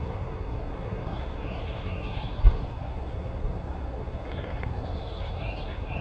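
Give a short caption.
Small songbirds chirping in two short runs of quick down-slurred notes.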